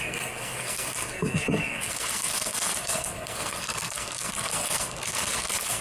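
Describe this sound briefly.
Thin plastic packaging bag crinkling and rustling as it is unwrapped and pulled open by hand.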